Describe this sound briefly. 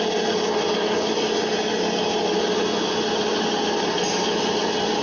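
Model Class 158 diesel multiple unit at a model railway platform giving a steady mechanical hum.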